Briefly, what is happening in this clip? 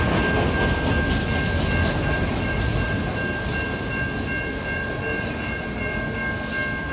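Rumble of a CN autorack freight train's steel wheels on the rails as the cars roll steadily past, with a steady high-pitched tone running over it.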